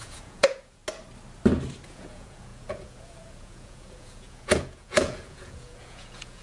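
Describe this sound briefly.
Schedule 40 PVC pipe and tee fittings being pushed together unglued and set down on a wooden workbench: about six short, sharp plastic knocks and clacks, with quiet between them.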